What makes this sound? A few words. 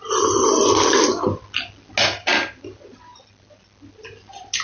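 slurping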